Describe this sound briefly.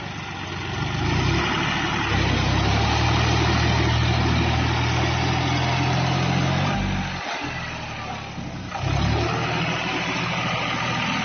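John Deere 5104 tractor's three-cylinder diesel engine running under load while it pulls a rotary tiller through wet mud. The engine note rises and falls several times as the load changes.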